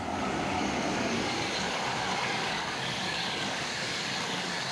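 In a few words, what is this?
passenger train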